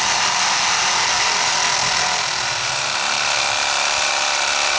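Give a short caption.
Reciprocating saw running steadily as it cuts through a crape myrtle branch.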